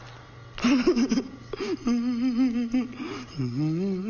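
A man's exaggerated vocal reaction: a sharp gasp about a second in, then a long, wavering, drawn-out cry that dips and rises again near the end.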